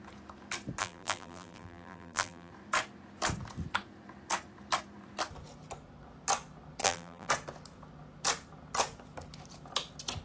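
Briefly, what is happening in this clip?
Hand-squeezed slime.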